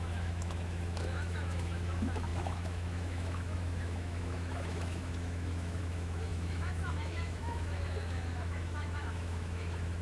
Lausanne Ouchy, Hafen am Genfersee
Schifffe am Genfersee vor der Winterpause
Lausanne, Switzerland, 2 October, ~19:00